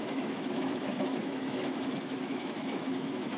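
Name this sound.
hail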